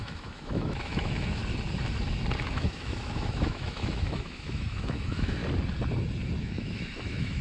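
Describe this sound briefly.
Wind buffeting the microphone while a Trek Fuel EX 8 mountain bike is ridden along a dirt trail, with tyre noise and short clattering knocks over bumps.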